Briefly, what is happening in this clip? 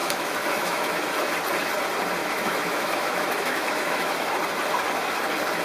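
Steady, even hiss and rush of aquarium equipment running: pump-driven water flow or aeration in the tank, with no change throughout.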